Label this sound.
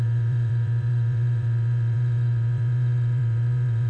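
hum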